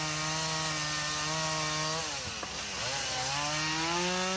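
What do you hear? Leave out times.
Stihl two-stroke petrol chainsaw idling.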